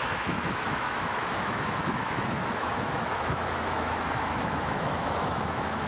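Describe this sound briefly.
Jet airliner engines, first a Boeing 757 climbing overhead.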